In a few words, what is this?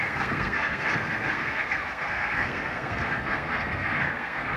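geese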